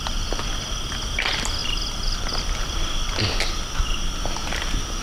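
Crickets and other night insects trilling steadily at several high pitches, some in quick pulses, with footsteps and scuffs on the ground. A sharper scuff comes about three seconds in.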